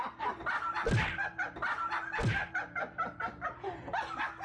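People laughing hard without a break, in quick bursts of voice. Two loud smacks stand out, about a second in and again about two and a half seconds in.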